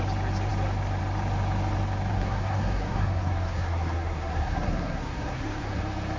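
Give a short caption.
Cessna 172's piston engine heard inside the cabin, a steady drone on the ground after landing.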